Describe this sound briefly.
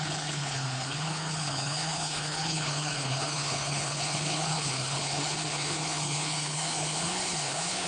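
International heavy super stock pulling tractor's diesel engine running flat out under load, a steady loud note that wavers slightly in pitch.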